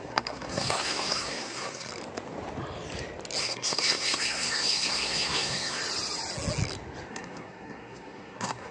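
Spinning reel's drag buzzing as a hooked chinook salmon pulls line off against it, in two runs: a short one about half a second in and a longer one of about three seconds from about three and a half seconds in.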